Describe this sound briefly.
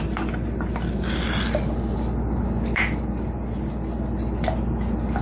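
Alaskan Malamute gnawing a raw beef rib: wet chewing, licking and smacking with scattered sharp clicks of teeth on bone, over a steady low hum.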